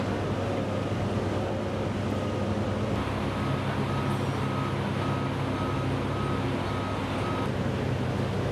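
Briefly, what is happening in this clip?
Steady low engine hum over a wash of dockside noise.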